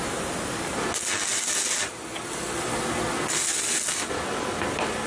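Stick (arc) welding on a small diesel-engine part: two short bursts of crackling arc, each under a second, then two light clicks near the end.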